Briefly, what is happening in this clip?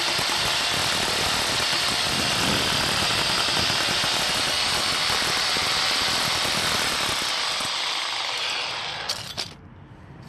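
Power saw cutting through the old metal valve fitting in a cast iron radiator's end.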